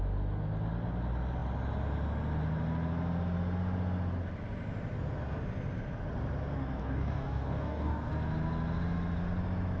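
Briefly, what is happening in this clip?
Cummins diesel engine of a 1984 Freightliner cab-over truck pulling the truck down the road, with road noise, heard from a camera mounted outside on the cab.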